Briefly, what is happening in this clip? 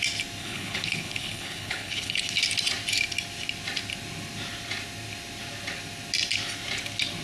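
Light, irregular clicks and taps of fingers handling a small die-cast toy car, a Hot Wheels 1991 Mercedes-Benz G-Class, turning it over in the hand, in scattered clusters over a faint steady hum.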